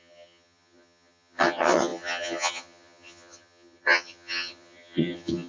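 Loud crunching, rubbing noises right at the microphone in three bunches, the first and loudest about one and a half seconds in, as a cat rubs its face and whiskers against the phone.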